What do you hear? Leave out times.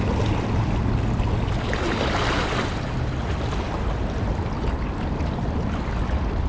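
Small sea waves washing against rocks, with wind rumbling on the microphone.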